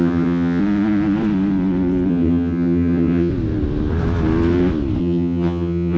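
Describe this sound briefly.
Honda motocross bike's single-cylinder four-stroke engine at race throttle.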